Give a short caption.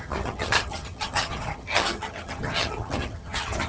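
A small wooden wip drainage windmill running calmly, heard from the room inside it: a steady low rumble with a quick, irregular run of soft whooshes and light knocks from the turning works.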